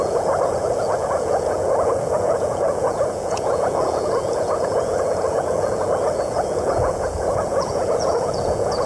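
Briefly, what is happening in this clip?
Moor frogs calling together in a dense, steady chorus: the breeding call of the males gathered in the water.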